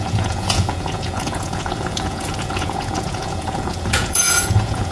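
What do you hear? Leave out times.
Wooden spatula stirring and scraping a nonstick pan of squash, string beans and prawns simmering in coconut sauce: soft scrapes and small knocks over a gentle bubbling sizzle, with a steady hum beneath.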